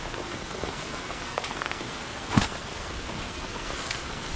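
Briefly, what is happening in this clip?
Steady rain falling.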